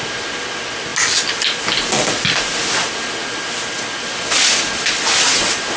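A few light clicks and knocks from a Taurus 24/7 G2C .45 ACP pistol being handled, spread over a second or so, then a short rustle about four and a half seconds in.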